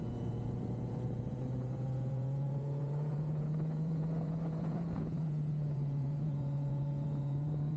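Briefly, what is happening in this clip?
Kawasaki Z900's inline-four engine running under way.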